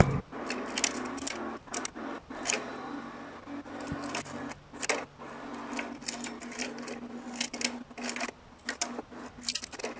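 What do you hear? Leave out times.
Canaries moving about a wire cage and picking at seed: scattered small sharp clicks and light rustles.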